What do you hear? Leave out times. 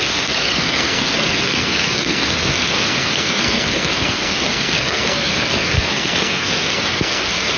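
Steady rain falling on forest foliage and a wet trail, an even hiss with a few scattered sharper drop hits.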